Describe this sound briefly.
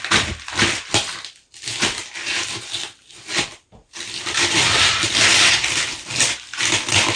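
Bare feet pressing and grinding Bugles corn snacks into crumbs: dense crunching and crackling in runs, broken by brief pauses between presses.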